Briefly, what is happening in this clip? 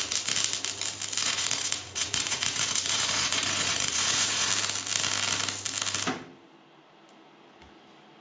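Electric arc welding on steel.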